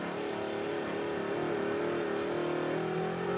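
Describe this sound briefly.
Big-block V8 of a square-body Chevrolet pulling truck at high revs under load as it drags a weight-transfer sled. The revs dip briefly, climb and hold.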